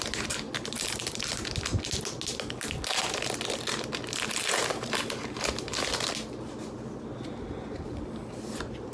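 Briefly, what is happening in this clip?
Packaging of a Pokémon card single blister pack crinkling and tearing as it is opened.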